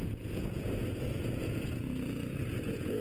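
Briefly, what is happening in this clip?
Off-road dirt bike engine heard close up from the bike being ridden, its revs rising and falling over and over as it is worked over a rough track, with rattling from the machine over the bumps.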